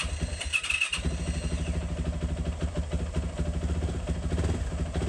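2018 Yamaha YZ450F's single-cylinder four-stroke engine being electric-started: the starter cranks for about a second, the engine catches and idles with a fast, even firing beat, then cuts out suddenly near the end when the engine stop switch is pressed.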